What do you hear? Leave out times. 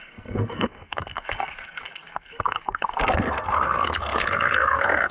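Sea water sloshing and splashing around a camera in a waterproof underwater case bobbing at the surface of choppy sea, muffled by the case, with gurgling as it dips under. The splashing comes in two louder spells.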